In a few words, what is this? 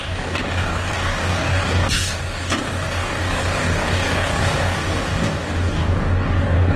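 truck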